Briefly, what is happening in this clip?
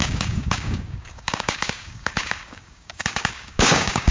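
Firecrackers and fireworks banging in quick, irregular succession.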